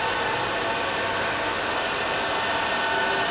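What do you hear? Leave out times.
LL-A320 robotic vacuum cleaner running as it drives across a tiled floor: a steady motor whir with several steady whining tones over an even hiss.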